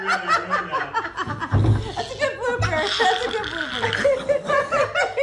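A woman laughing hard, a quick run of short laughs one after another.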